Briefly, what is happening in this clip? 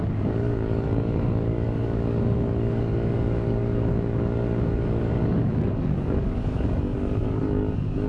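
Motorcycle engine running under way from the rider's seat.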